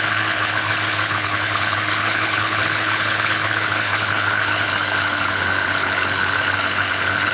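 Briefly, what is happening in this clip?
Arctic Cat El Tigre snowmobile's two-stroke engine idling high, around 3,000 rpm, while starting fluid is sprayed around its carb boots and crank seals to find a vacuum leak; the sled runs lean, and the high idle is a symptom of leaking carb boots or crank seals.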